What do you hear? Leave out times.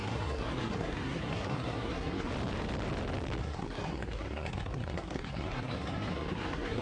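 Heavy wind buffeting on the microphone of a Ducati Monster S4RS ridden at speed, over the bike's engine.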